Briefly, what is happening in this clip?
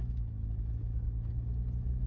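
A Jeep driving on a gravel road, heard from inside the cab: a steady low engine hum over tyre and road rumble.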